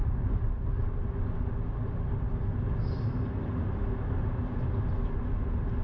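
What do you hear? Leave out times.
City street traffic: a steady low rumble with engine hum, swelling a few times as vehicles pass.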